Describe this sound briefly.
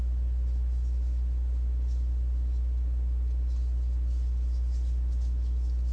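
A steady low electrical hum.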